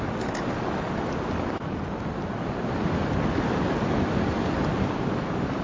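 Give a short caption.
Wind noise from airflow over the camera microphone of a paraglider in flight: a steady, deep rushing sound.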